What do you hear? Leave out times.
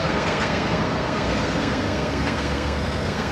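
Taxiing Airbus A330-300's Rolls-Royce Trent 700 turbofans running at low thrust.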